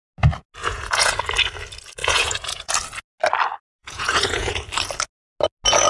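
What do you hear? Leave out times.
Edited run of close-up food-preparation sounds: a kiwi being peeled, crunchy handling and liquid pouring and dripping into a cup, cut off abruptly between clips.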